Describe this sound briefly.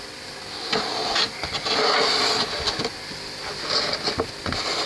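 Cardboard model-kit box being handled and turned over, giving five short bursts of scraping, rustling and tapping over a steady hiss.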